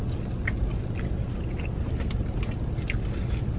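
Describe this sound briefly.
Close-miked chewing of crispy fried chicken, with many small crunchy clicks and wet mouth sounds, over a steady low rumble in the car's cabin.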